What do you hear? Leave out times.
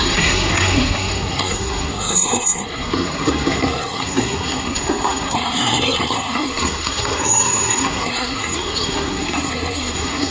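Heavily loaded multi-axle lorry's diesel engine running under load as it takes a hairpin bend.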